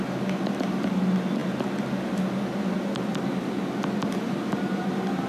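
Stylus writing on a tablet's glass screen: a few light ticks over a steady background hum.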